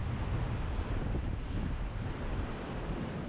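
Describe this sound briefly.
Ocean surf washing steadily over a rocky shore, with wind buffeting the microphone as a low, fluttering rumble.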